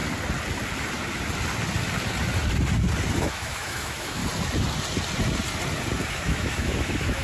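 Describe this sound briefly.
Water jets of a plaza fountain splashing into a shallow pool in a steady hiss.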